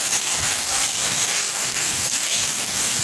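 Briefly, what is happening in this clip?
Heavy rain falling steadily onto flooded paving and puddles, a continuous hiss of drops on standing water.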